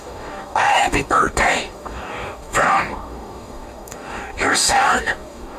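A man whispering close to the microphone in a few short phrases with pauses between them.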